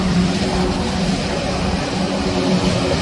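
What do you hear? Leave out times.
Speedboat engines droning steadily under the rush of water as boats run at speed through choppy water.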